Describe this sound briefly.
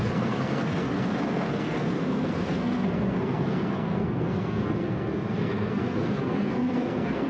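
Engines of a pack of midget race cars running hard around a dirt oval: a loud, continuous racing din whose pitch keeps rising and falling as the cars lap.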